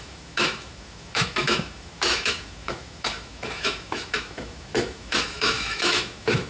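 A small phone tripod being knocked again and again to see how easily it tips over: a string of faint, light, irregular taps and clicks, about two or three a second.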